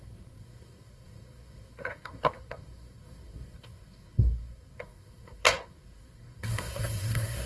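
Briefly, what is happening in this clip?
Small hard plastic toy pieces clicking and clacking as they are handled and set into a plastic toy sink playset. Light scattered clicks run throughout.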